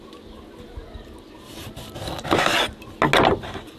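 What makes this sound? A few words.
rooster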